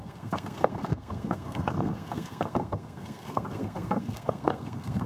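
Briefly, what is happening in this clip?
Choppy sea water slapping and splashing against the bow of a Valley Anas Acuta sea kayak, with many short, irregular splashes. Wind buffets the microphone.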